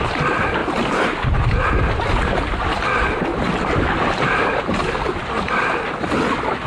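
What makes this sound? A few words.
paddle strokes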